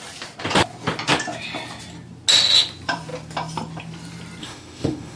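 Glass beer bottle handled on a refrigerator's wire shelf, with light clinks and knocks. About two and a half seconds in comes one sharp pop with a short hiss as the cap comes off, followed by faint handling sounds over a low steady hum.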